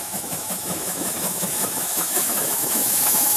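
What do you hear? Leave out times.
Steam locomotive and its carriages running into the platform.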